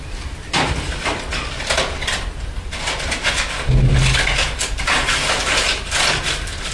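Hand-handling noises as a paper garland is fixed to a wall: scattered rustles and light knocks. There is a dull thump about three and a half seconds in.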